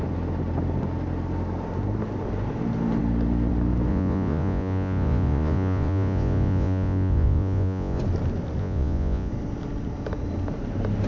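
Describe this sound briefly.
Audi TT's engine and tyre/road noise heard from inside the cabin while driving on a race circuit, the engine note shifting up and down in pitch several times with throttle and gear changes, with some wind noise.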